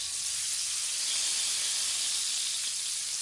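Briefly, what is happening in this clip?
Hot oil and spices sizzling steadily in a kadhai as chopped ridge gourd is tipped in.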